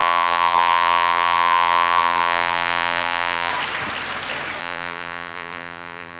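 Large audience applauding, the clapping dying away gradually. A steady high tone beneath it fades out about three seconds in.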